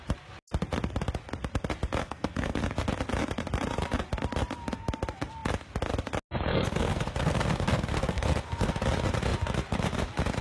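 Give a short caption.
Fireworks display with aerial shells and crackers going off. Rapid crackling reports come first.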